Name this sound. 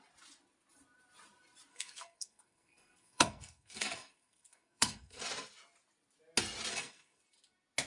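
hoe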